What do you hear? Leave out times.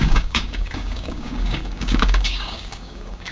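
Oil draining from the drain-plug hole of a Mercury 6 hp four-stroke outboard into a cup, in irregular pattering splashes. This is fresh oil being run through to flush the last of the old oil out of the sump. A low steady rumble runs underneath.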